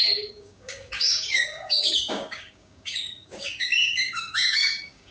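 Lovebird chirping: a run of short, high chirps in about five bursts, with brief gaps between them.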